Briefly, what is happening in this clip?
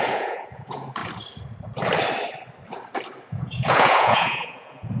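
Squash rally.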